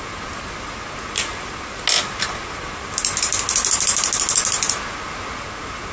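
Makeup items being rummaged through: a light click and a sharper knock, then a quick run of small rattling clicks for about a second and a half, while a liquid eyeliner pen is picked out.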